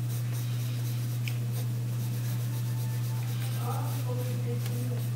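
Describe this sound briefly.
Pencil scratching and rubbing on drawing paper in many light sketching strokes as an oval outline is drawn, over a steady low hum.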